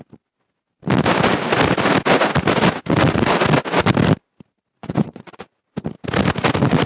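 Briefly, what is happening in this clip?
Badly distorted sermon audio.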